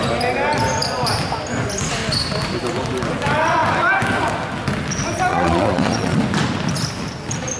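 Basketball being dribbled on a wooden court in a large sports hall, with many short, high-pitched sneaker squeaks on the floor as players run.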